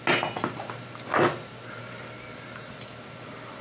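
A sharp click followed by a few lighter clicks, then a short scrape about a second later: small hard objects being handled and set down on the workbench.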